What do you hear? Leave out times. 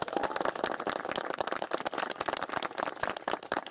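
Audience applauding: many hands clapping at once, fast and irregular.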